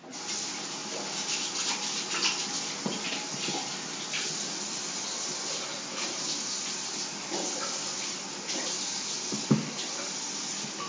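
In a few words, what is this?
running water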